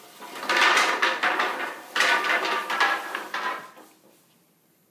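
Wooden bed slats, linked by a white strip, clattering against each other and the wooden foundation frame as the bundle is spread out across it. Two runs of rapid wooden clacks, each about a second and a half long, which stop about four seconds in.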